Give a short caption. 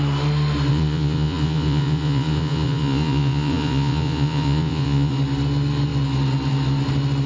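Quadcopter's brushless motors and propellers, heard from a camera on the frame: a faint low hum.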